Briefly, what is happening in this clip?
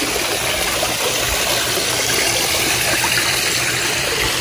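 Steady trickling of running water in a backyard swimming pool.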